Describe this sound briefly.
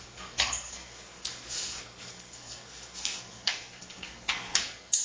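A dog sniffing at scent containers in a run of short, irregular snuffs, with its claws tapping on a hard vinyl floor as it moves about.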